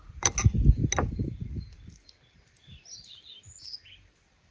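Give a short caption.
Wet squelching and slapping of hands rubbing marinade into a raw lamb joint on a wooden board, with many small clicks.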